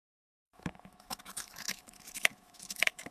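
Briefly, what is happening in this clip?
Chef's knife cutting an onion on a wooden cutting board: sharp, irregular knocks of the blade on the board, often in quick runs, with soft rustling between them.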